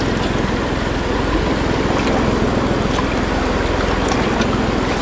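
Boat engine idling with a steady low hum, and a brief high squeak near the end.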